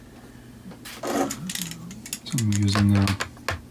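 Light clicks and taps of a screwdriver being handled against the plastic underside of a laptop, mostly in the second half. A man's short hummed "mm" comes about two and a half seconds in and is the loudest sound.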